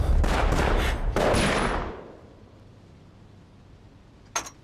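A quick volley of about five rifle gunshots in the first two seconds, the last ringing away into a lull, then one more single sharp crack about four and a half seconds in.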